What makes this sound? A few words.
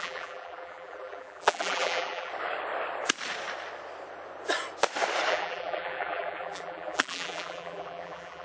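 fireworks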